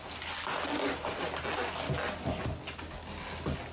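Latex 350 modelling balloons being twisted and pinched into bubbles by hand: short rubbing squeaks of the latex, with one sharp click about half a second in.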